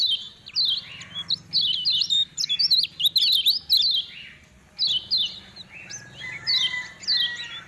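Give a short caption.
Lombok yellow white-eye (kecial kuning) calling in rapid bursts of short, high, falling 'ciak ciak' chirps, cluster after cluster with brief gaps between. It is a lure recording meant to set caged white-eyes singing.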